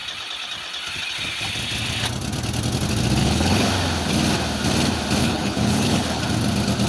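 1976 Citroën GS Club's air-cooled flat-four engine coming to life on a cold restart: the sound builds up over about two seconds, then the engine runs on unevenly, its exhaust silencer holed.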